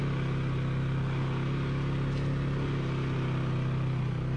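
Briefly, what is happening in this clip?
Polaris Sportsman 570 ATV's single-cylinder engine running steadily at trail speed.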